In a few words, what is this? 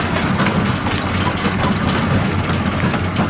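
steam engine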